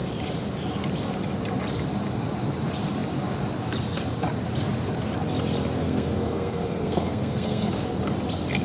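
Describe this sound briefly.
A steady high drone of insects.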